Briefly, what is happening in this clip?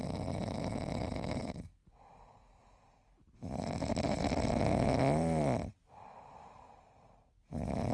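Pug snoring in its sleep.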